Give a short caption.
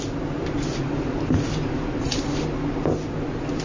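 A hand rubbing and mixing flour with oil and salt in a metal bowl: irregular soft scrapes and a handful of short knocks as the hand brushes the bowl, over a steady low hum.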